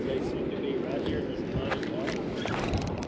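Spinning reel being cranked during a lure retrieve, with a few light clicks, under steady wind and water noise and faint voices.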